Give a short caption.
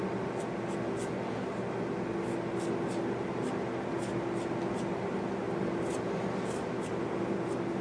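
Pencil scratching in short strokes across a carved white cedar decoy body, over a steady room hum.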